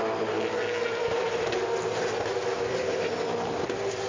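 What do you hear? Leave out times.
V8 Supercars' 5-litre V8 engines racing past at high revs, one continuous engine note that rises and dips slightly as the cars lap by.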